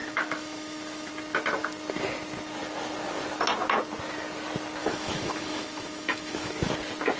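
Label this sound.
bolt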